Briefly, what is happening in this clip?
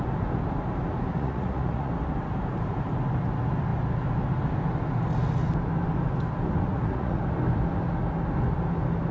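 Steady road and engine noise inside a Ford Mustang's cabin cruising at highway speed, an even low rumble with no changes.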